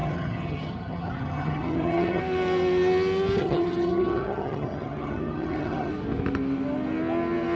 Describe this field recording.
british superbikes 2006 ... superbikes free practice ... one point stereo mic to minidisk ...